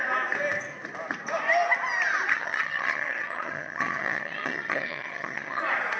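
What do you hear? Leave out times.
A basketball bouncing on a hardwood gym floor during a youth game, with knocks from play and a steady chatter of spectators' voices in the hall.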